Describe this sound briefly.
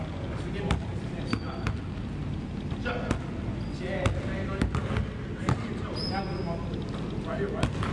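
Basketballs bouncing on a hardwood gym floor: many irregular thuds throughout, with occasional short high squeaks among them.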